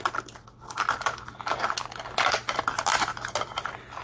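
Irregular light plastic clicks and crinkling as a Mini Brands capsule ball and its wrapped miniature are handled and opened by hand, with a couple of louder clicks past the middle.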